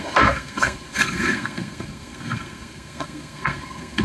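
A few light clicks and taps from clear plastic organizer trays being handled on a wooden desk.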